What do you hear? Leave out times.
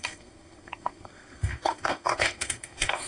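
Screwdriver prying the plastic lid off a Commodore 64 power supply: a few faint ticks.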